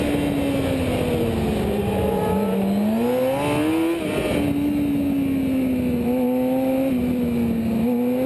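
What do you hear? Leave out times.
Racing motorcycle engine heard from the rider's helmet, revving up and down through the gears as it laps the track.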